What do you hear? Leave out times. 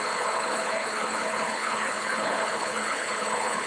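JetX-80V3 80 mm water-jet thruster running: a steady motor whine over the rush and splash of its jet churning the water.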